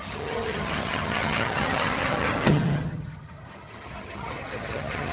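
Ground fireworks burning with a dense crackling hiss as they spray sparks, then one sharp, loud firecracker bang about two and a half seconds in.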